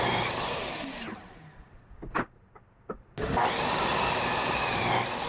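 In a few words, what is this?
miter saw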